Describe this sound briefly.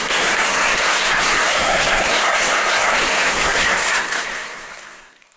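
Audience applauding steadily.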